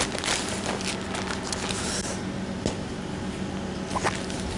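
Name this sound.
piping bag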